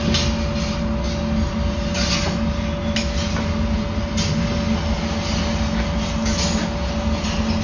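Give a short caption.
A kinetic wire marble-run sculpture running: objects rolling along its metal wire tracks and springs give a steady rumble with frequent clicks and clinks.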